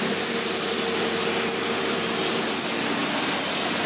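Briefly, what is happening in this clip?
Gardner Denver 20,000 psi trailer-mounted water jetter running under load: the Perkins diesel engine and high-pressure plunger pump make a steady drone under the loud, even hiss of the ultra-high-pressure water jets from the lances.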